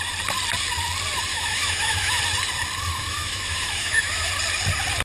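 Traxxas Rustler electric RC truck driving through shallow water: a faint wavering motor whine over light splashing and sloshing, with a single sharp tick about half a second in. The sound cuts off abruptly near the end.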